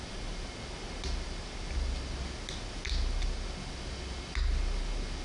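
A handful of faint, sharp metallic clicks at irregular intervals as a thin hook pick works the pin tumblers of a four-pin padlock during single-pin picking; the loudest click comes about four and a half seconds in.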